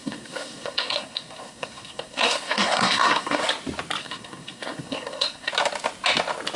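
Small Playmobil plastic hubcaps clicking and clattering as they are picked up off a hard surface and pressed onto a toy pickup truck's wheels. The clicks are irregular, with a cluster of louder ones around the middle.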